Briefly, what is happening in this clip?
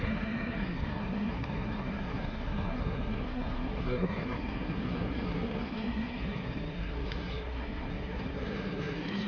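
JCB 527-58 Agri Plus telehandler's diesel engine idling steadily.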